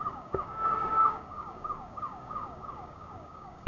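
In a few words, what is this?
siren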